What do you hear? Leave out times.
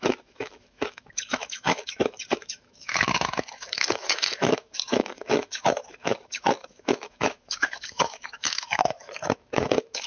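Thin sheets of ice crackling and snapping as they are broken apart by hand: a steady run of sharp clicks.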